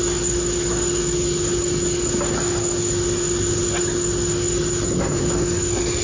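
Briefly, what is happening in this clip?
A steady high-pitched electrical whine with a lower steady hum beneath it, and a few faint clicks.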